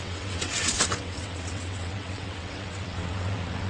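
Hands handling craft supplies: a brief rustle a little under a second in, as a glue dot is fetched, over a faint steady low hum.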